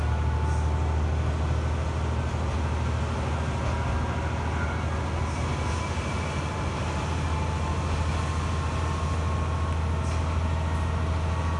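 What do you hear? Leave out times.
KiHa 2400 series diesel railcar under way, heard from inside the cabin: a steady low engine drone with a faint whine above it that slowly rises in pitch.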